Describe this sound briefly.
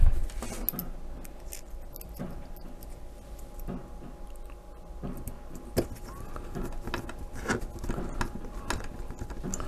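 Small clicks and taps of fingers and a precision screwdriver working a plastic cable clamp onto a plastic model chassis beam, fixing it loosely with a tiny screw.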